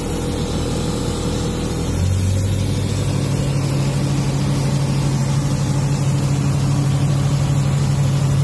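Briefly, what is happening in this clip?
Diesel engine of a 2015 Doosan P425/375 portable air compressor idling steadily at about 800 rpm.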